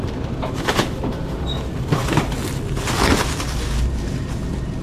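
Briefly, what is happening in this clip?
Plastic stretch wrap rustling and crinkling as it is pulled off a pallet of bottled drinks, with scattered sharp knocks from handling the cases, over a steady low hum.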